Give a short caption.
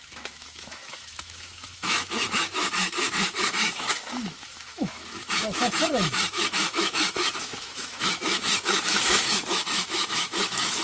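Hand saw cutting into a tree branch, quick back-and-forth strokes in two long spells with a quieter pause between them.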